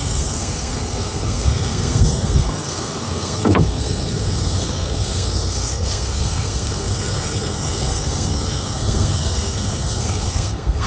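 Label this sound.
spray can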